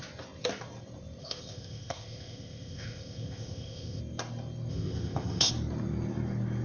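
Scattered light taps and clicks of a hand and battered banana slices against a plastic tray and bowl, with a low hum that builds in the second half.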